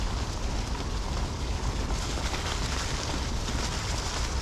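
Mountain bike tyres rolling and crunching over a trail of dry fallen leaves, with a steady low rumble of wind on the microphone and scattered small clicks and rattles from the bike.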